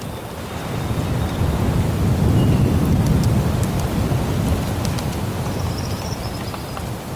Tall Grass Prairie - A woodpecker in the Tall Grass Prairie (Oklahoma)
Some birds, a woodpecker and light wind in the bush. Recorded in the Tall Grass Prairie Reserve, in Oklahoma. Sound recorded by a MS setup Schoeps CCM41+CCM8 Sound Devices 788T recorder with CL8 MS is encoded in STEREO Left-Right recorded in may 2013 in Oklahoma, USA.
11 May 2013, 12:00